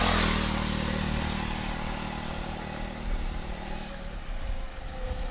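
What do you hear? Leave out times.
Road traffic.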